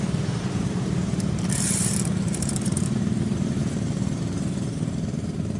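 A small engine running steadily with a low drone. A brief hiss comes about two seconds in, followed by a few light ticks.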